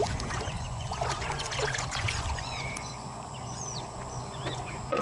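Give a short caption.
Shorebirds and wading birds calling across a shallow lagoon: scattered high chirps and whistles.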